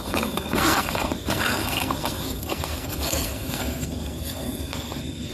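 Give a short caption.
Metal camp cookware being handled.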